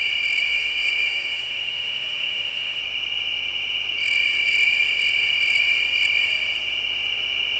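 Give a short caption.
Crickets chirring in a steady high trill.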